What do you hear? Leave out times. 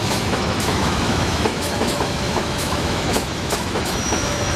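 Diesel-hauled passenger train rolling past at close range: its carriages rumble by and the wheels click over the rail joints in a steady clickety-clack.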